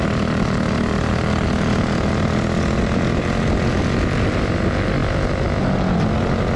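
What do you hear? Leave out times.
Racing go-kart engine heard from on board at race pace.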